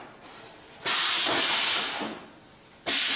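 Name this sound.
pneumatic exhaust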